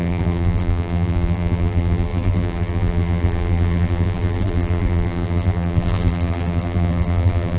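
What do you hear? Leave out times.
Steady low rumble of city traffic heard from high above the street, with a faint thin steady whine over it.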